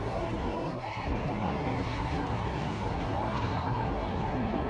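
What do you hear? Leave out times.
Wind rushing over an action camera's microphone on a moving bicycle, a loud steady rush.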